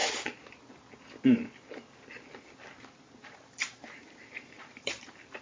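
A man slurping spaghetti noodles off a fork and chewing, with a quick noisy slurp just under half a second in and a short low hum of voice about one and a half seconds in. Scattered wet smacks of mouth and fork follow.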